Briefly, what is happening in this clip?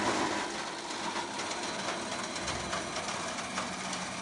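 Small electric-motor-driven chaff cutter running steadily, with several short louder surges of crunching as dry stalks are fed in and chopped.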